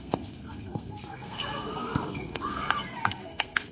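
Basketball game play: sneakers squeaking on the court surface, with a few sharp knocks near the end and players' voices.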